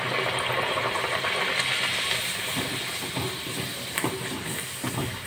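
Puri sizzling as it deep-fries in hot oil in a kadai, a steady hiss that eases off somewhat in the second half. A few light clicks of a wire skimmer against the pan come after the middle.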